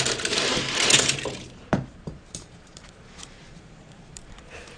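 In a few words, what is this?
toy cars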